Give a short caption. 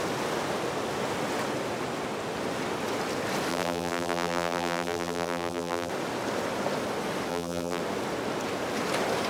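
Turbulent white water of the Zambezi River churning in the Boiling Pot below Victoria Falls: a loud, steady rush of water with no break.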